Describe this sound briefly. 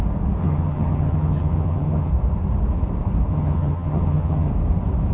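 Car driving along a road: a steady low rumble of engine and road noise heard from inside the vehicle.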